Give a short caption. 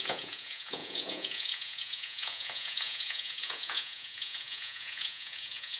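Cumin seeds and curry leaves sizzling and crackling in hot oil in a nonstick pan, with frequent sharp pops: a tadka of whole spices blooming in the oil.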